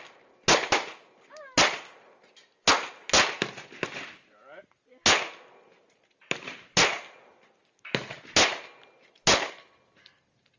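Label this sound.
pistol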